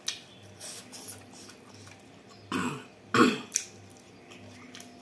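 A woman clearing her throat with two short coughs about half a second apart, a little after halfway through, the second the louder, among faint clicks of eating.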